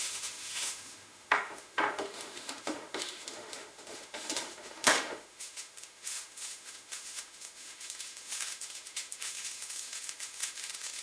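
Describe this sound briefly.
Clear plastic blister trays and plastic wrap being handled.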